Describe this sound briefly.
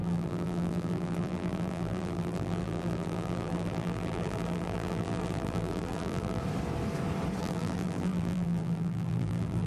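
Race car engine running hard, heard from inside the car, its pitch climbing slowly for a long stretch.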